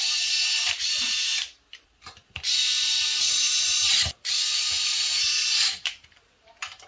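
Cordless electric screwdriver whirring in several short runs of about a second each with brief pauses, driving the screws that fix a power supply to its mounting bracket.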